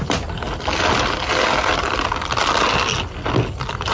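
A large plastic sack of dry cat food rustling and crinkling as it is handled, for about two seconds in the middle, with a sharp click near the start and a couple more near the end.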